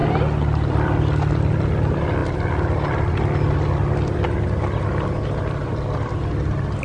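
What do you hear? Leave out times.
A vehicle engine idling.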